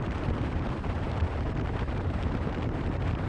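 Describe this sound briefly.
Steady wind noise on the microphone over the low rumble of the 26-foot Cheetah Wildcat deck boat running at speed, easing from about 65 mph to about 40 mph.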